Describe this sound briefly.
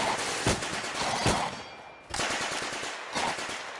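Automatic gunfire in long, rapid bursts.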